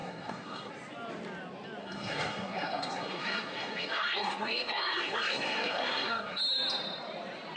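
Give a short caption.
Basketball game on a hardwood gym floor: the ball bounces and sneakers squeak in quick chirps as players move.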